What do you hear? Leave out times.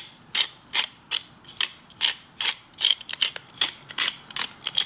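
Pepper mill grinding black pepper.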